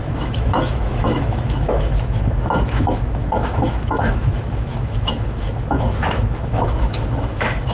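Jindo dog licking a ceramic plate clean, its tongue and teeth knocking against the dish in irregular short clicks and taps.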